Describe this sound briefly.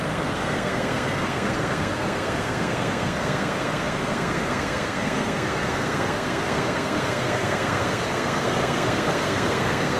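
E956 ALFA-X Shinkansen test train pulling out of a station platform at close range: a steady rush of running noise from the passing cars.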